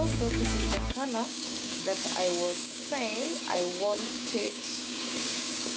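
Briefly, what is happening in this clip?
Chopped tomatoes and onions sizzling in oil in an enamel pot, stirred and scraped with a spatula.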